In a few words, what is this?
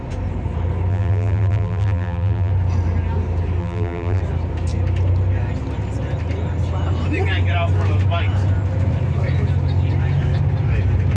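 bus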